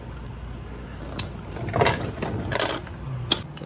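Metal clicks and clinks of hand tools on the transfer case fill bolt as it is backed out: single sharp clicks about one and a half seconds in and near the end, with a run of quick rattling clicks around the middle.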